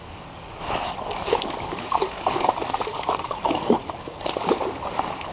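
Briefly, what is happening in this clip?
Low steady river background.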